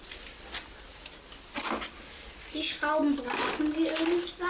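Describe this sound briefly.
Clicks, knocks and rustles of a cardboard box and a bicycle lock being unpacked and handled. A child's voice comes in at intervals.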